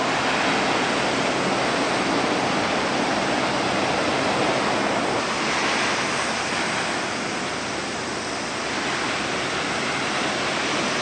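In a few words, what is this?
sea waves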